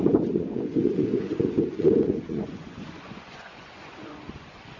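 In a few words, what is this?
wind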